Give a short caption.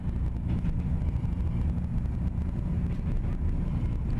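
Diesel locomotive running, heard from inside its cab: a steady low drone.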